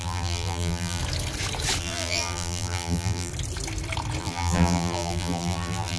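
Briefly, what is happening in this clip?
A thin stream of water trickling and splashing into a plastic tub where a rose-ringed parakeet is bathing.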